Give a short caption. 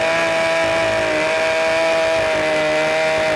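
Gasoline chainsaw running at full throttle, cutting steadily through the logs of a log cabin wall.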